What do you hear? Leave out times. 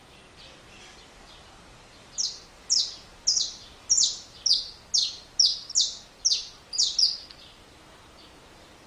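A small bird's sharp chirps, each a quick falling note.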